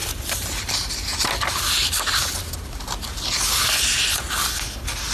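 Paper pages and cards of a handmade journal rustling softly as they are turned and flipped by hand, with a few light clicks and taps.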